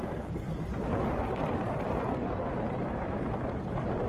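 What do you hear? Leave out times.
Moving vehicle on a road: a steady engine hum with wind rumbling on the microphone.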